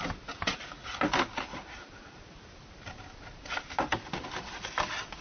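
Folded cardstock being handled, slid and lifted off a cutting mat: a few short rustles, scrapes and taps, the sharpest a click about three and a half seconds in.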